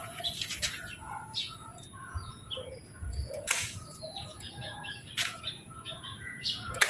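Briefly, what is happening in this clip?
Hand pruning shears snipping bonsai twigs.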